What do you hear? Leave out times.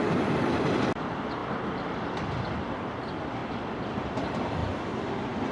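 JR Kyushu 415-series electric multiple unit trains running on the rails.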